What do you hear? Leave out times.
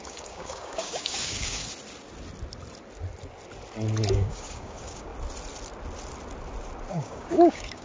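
Shallow stream water trickling and sloshing as fish are picked out of it by hand.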